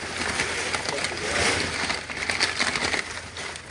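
Crumpled newspaper packing rustling and crinkling as it is pulled off a figurine, a continuous run of small crackles.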